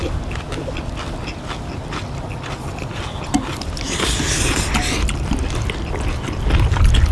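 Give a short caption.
People eating noodles in broth and kimchi: irregular short slurps of thin noodles and chewing.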